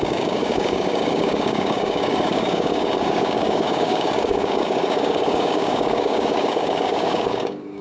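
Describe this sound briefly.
Sewing machine running fast, its needle stitching free-motion embroidery through fabric held in a hoop.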